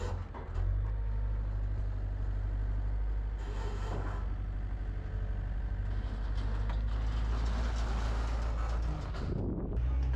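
Forklift engine running steadily with a low drone as its long forks draw back out from under a pallet of sod set on a trailer, with a few knocks near the start.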